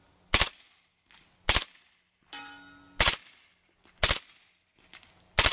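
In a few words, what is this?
submachine gun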